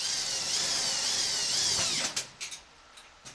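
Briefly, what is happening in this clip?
Power drill boring into the dryer's sheet-metal rear bulkhead.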